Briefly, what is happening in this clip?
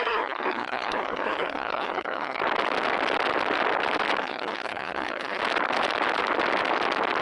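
Steady rush of wind and road noise from a moving vehicle.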